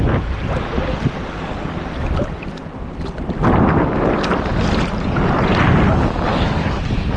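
Sea water sloshing and lapping around a camera held at the surface among small waves, with wind buffeting the microphone. The water surges louder about halfway through and again a couple of seconds later.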